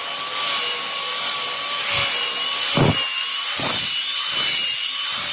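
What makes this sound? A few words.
belt sander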